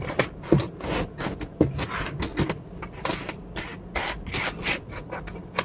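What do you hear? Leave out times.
Wooden jigsaw puzzle pieces clicking and scraping against one another and the tabletop as hands rake through and sort them.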